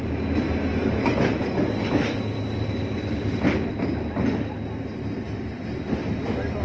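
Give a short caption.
A Pakistan Railways HGMU-30 diesel locomotive running light past on the track.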